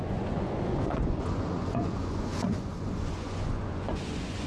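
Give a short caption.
Wind buffeting the microphone in a steady low rumble.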